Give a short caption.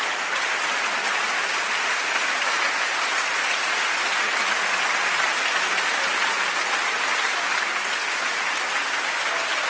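Concert audience applauding, steady and sustained clapping.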